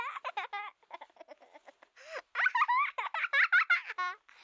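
A very high-pitched voice squealing and chattering in quick bursts whose pitch bends up and down, with no clear words. There is a pause about a second in, and the loudest stretch comes in the second half.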